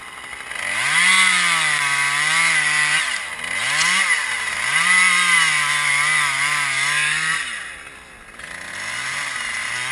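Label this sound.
chainsaw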